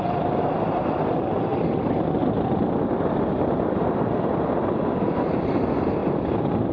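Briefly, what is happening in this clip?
Rental go-kart engine running at speed, its pitch rising and falling as the kart accelerates out of corners and lifts off for them, over a steady rushing noise.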